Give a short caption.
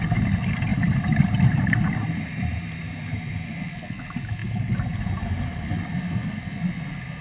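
Underwater through a GoPro housing: a diver breathing from a third-lung hookah regulator.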